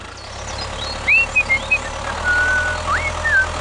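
Steady low tractor engine drone, getting a little stronger about two seconds in, with several short high whistled chirps over it.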